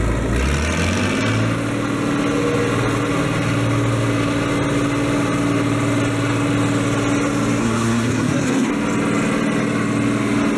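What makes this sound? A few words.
tractor engine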